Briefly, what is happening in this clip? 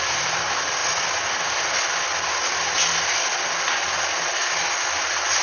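Steady room noise: an even hiss with a faint low hum underneath, and a few soft, brief sounds.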